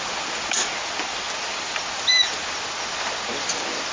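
Near-quiet room with a single sharp click about a second in, then a brief high-pitched squeak a little after two seconds.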